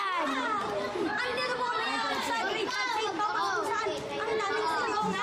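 Several children's voices chattering over one another, with no single clear speaker.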